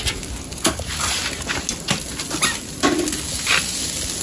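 Scattered light clicks and taps as food is laid onto the wire grate of a charcoal grill, with one sharp click about two seconds in.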